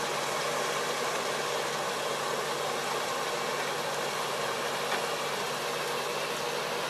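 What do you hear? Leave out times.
Tractor engine running steadily as it pulls a puddling harrow through a flooded rice paddy, slowly fading as the tractor moves away.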